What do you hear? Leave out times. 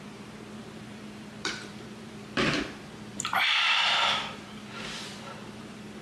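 A plastic drink bottle is set down on a wooden table with a sharp knock.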